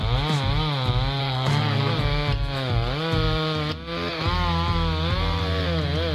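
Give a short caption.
Chainsaw cutting wood, its engine speed rising and falling as the chain bites into the cut.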